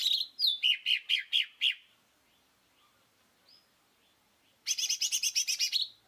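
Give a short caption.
Lesser green leafbird (cucak ijo mini) singing.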